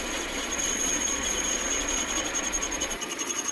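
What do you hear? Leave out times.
Diamond dressing of a grinding wheel spinning on a metal lathe: the diamond dresser in the tool post scrapes across the turning wheel's face to true it, giving a steady gritty hiss with a high whine.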